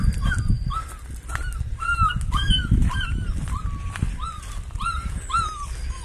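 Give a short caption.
Small puppy crying.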